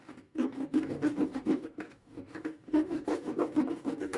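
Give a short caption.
A white plastic jug being cut open by hand, the plastic rasping in quick, repeated strokes, with a few short pauses.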